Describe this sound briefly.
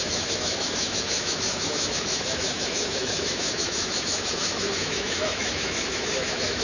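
Stuart No. 1 model vertical steam engine running under light pressure, its exhaust hissing in a quick, even rhythm.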